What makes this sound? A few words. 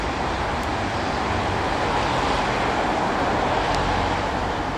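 ambient noise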